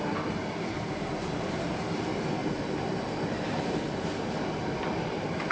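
Steady rushing noise of gas stove burners turned up high under a pot and a wok of simmering vegetables, with a brief sharper sound near the end.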